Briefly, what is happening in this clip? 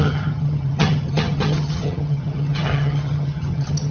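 Crisp crunching of raw cucumber being bitten and chewed.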